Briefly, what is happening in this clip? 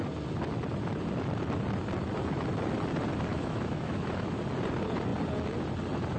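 Sport motorcycle riding at speed: a steady rush of wind on the microphone with the engine and tyre noise running underneath.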